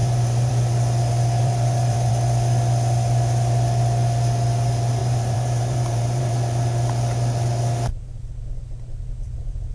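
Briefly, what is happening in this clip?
A steady mechanical hum: a strong low drone with a thin steady tone above it and a hiss over the top, with a few faint clicks.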